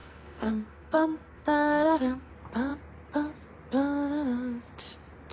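A woman humming a wordless tune to herself: several short notes and two longer held ones, ending in a brief laugh.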